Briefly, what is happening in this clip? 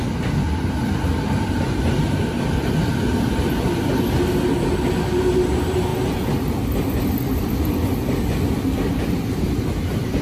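JR 209 series 2200 'B.B.BASE' electric train running along a station platform: a steady rumble of wheels on rail that grows louder as the cars come close.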